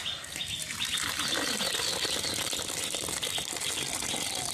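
Thick, steaming-hot moong dal with fish heads poured from an iron kadai into a clay bowl, with a dense, crackling sizzle that starts about a second in and keeps on.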